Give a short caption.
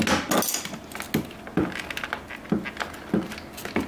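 Hands and a screwdriver working on the opened plastic housing and loudspeakers of a portable radio: irregular small clicks and knocks of plastic and metal.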